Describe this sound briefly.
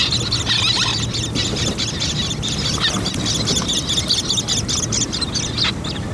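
Little terns calling in a breeding colony: many short, high calls overlapping throughout.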